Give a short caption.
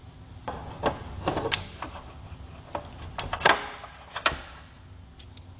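Scattered metallic clinks and clicks of hands fitting brake caliper bolts on a motorcycle's front fork.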